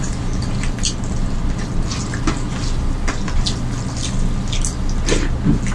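Eating sounds: fingers mixing rice with fish curry on plates and mouths chewing, a run of short, irregular wet smacks and clicks over a steady low hum.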